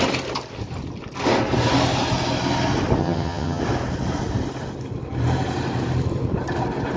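Crushed limestone pouring and rattling from a JCB 3DX backhoe bucket into a truck bed, a noisy rush loudest at the start and again from about one and a half seconds in. Under it the backhoe loader's diesel engine runs steadily under hydraulic load.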